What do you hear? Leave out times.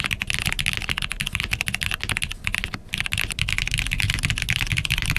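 Fast, steady typing on a QwertyKeys QK65 mechanical keyboard with an aluminium plate, foam and Cherry MX Red switches under GMK ABS keycaps: a dense run of keystroke clacks.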